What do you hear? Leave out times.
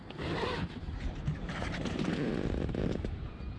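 Nylon tent fabric rustling and crinkling as the tent door is handled and pulled open, in two main bursts with a few sharp clicks later on, over a steady low rumble.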